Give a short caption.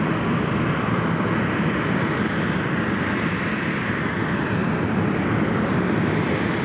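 Boeing 737-800's CFM56-7B turbofan engines running at taxi power close by.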